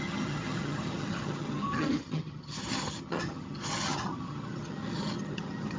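Steady low hum of a soba shop's kitchen and ventilation, with a few short noisy rushes about one and a half, two and a half and three and a half seconds in.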